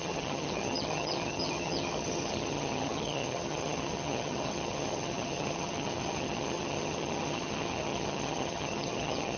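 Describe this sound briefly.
Ocean surf breaking on a beach: a steady low rush.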